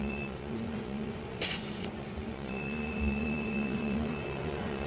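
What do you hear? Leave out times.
Automated motor-stator welding machine running with a steady hum.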